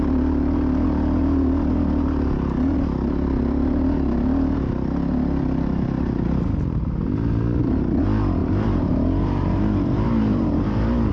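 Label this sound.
motorcycle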